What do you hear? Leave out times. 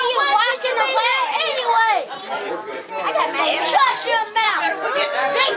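Several people talking over one another at once: continuous overlapping chatter of a crowd, with no single voice standing out.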